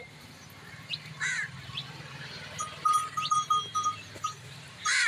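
A farm animal bleating twice, a short call about one and a half seconds in and another near the end, faint, with a run of short high chirps in between.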